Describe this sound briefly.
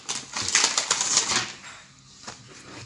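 Kitchen handling sounds as food is prepared on a wooden cutting board.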